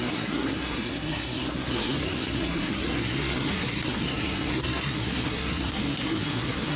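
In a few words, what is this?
golf shot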